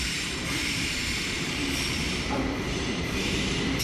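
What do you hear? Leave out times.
SBB double-deck train pulling out along an underground platform, with a low rumble and a steady high-pitched squeal.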